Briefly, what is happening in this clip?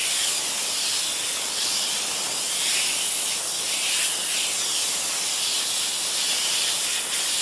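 High-pressure water jet from a 3000 psi pressure washer spraying onto a plastic lawn chair, heard only as a steady, thin hiss with no engine sound, picked up by a failing camcorder microphone.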